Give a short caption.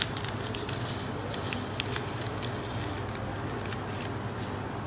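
Pot of chicken in coconut milk simmering on the stove, a steady hiss with scattered small crackles and pops, while seasoning granules are shaken in from a shaker.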